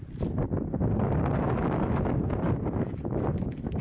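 Wind buffeting the microphone outdoors, swelling into a stronger gust about a second in and easing near the end, with short knocks scattered through it.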